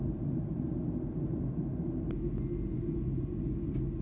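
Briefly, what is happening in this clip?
Jet airliner cabin noise in flight.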